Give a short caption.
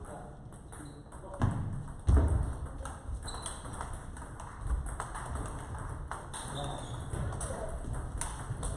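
Table tennis balls clicking off bats and tables in rallies on several tables at once.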